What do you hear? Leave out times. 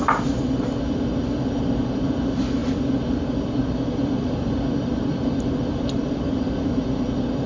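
Steady low room hum.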